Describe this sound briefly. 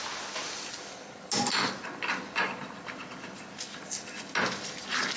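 Carbide parting insert cutting through a stainless steel bar turning in a Colchester lathe: a steady hiss of the cut with a few brief high squeaks.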